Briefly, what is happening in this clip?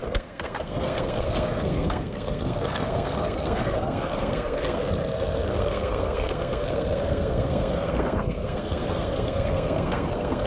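Skateboard wheels rolling steadily over concrete sidewalk, a continuous rumbling roll with a few sharp clicks along the way.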